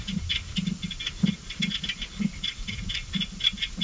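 A hand tap being turned in a cam-bearing pin hole in an LS engine block, giving a string of irregular light ticks and clicks, about three or four a second.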